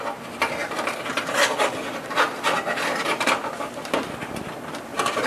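Irregular scraping and rubbing as a thin metal tool is worked against the felt hood insulation liner and into a push-pin hole, in a run of uneven strokes.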